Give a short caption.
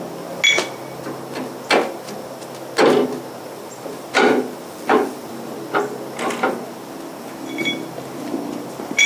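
Irregular metallic clinks and knocks from steel parts of a three-bottom plow frame being handled, about nine over the span; a few ring briefly like struck steel.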